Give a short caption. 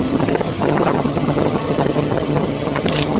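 Strong wind buffeting the microphone, rumbling and gusting unevenly, with faint steady tones underneath.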